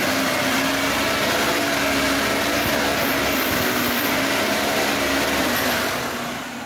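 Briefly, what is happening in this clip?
Corded electric drill boring holes into a plastered masonry wall for wall-plug screws.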